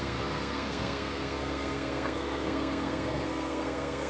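Blackened thrash metal: heavily distorted electric guitars holding a steady, droning chord over a dense low end.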